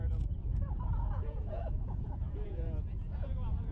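Shouted calls from several voices across an open field during play, over a steady low rumble.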